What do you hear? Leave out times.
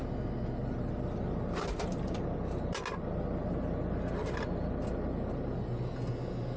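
Steady low hum of an idling truck engine, with a few sharp clicks and knocks from things being handled in the cab.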